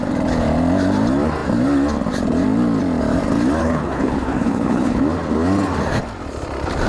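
2023 Beta RR300 two-stroke enduro bike engine revving up and down over and over as the throttle is worked on rough ground. It eases off and runs quieter for the last couple of seconds.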